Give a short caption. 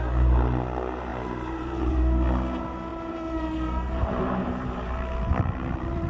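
Electric SAB Goblin 770 RC helicopter in flight: the main rotor whirs over the electric motor's whine. The pitch bends up and down and the loudness swells and dips repeatedly as it is flown through manoeuvres.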